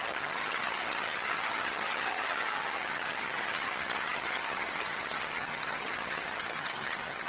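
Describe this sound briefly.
Concert-hall audience applauding steadily, breaking out as the last orchestral chord of the aria dies away.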